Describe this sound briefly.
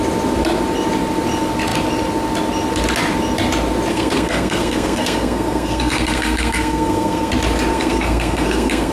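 Computer keyboard typing.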